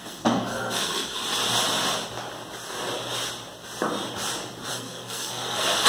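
Paper towel rubbing across a plastic cutting mat in a few wiping strokes, clearing off dust and scraps.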